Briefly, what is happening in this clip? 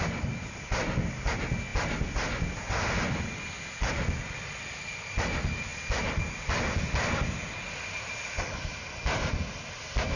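Jet engine of a jet-powered semi truck.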